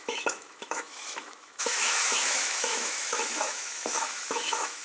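A metal spatula scrapes and taps a wok, then about two seconds in a loud sizzle starts as the hot oil of the tempering (mustard seeds, onion and curry leaves fried in oil) hits the simmering sambar. Spatula scrapes continue over the sizzle.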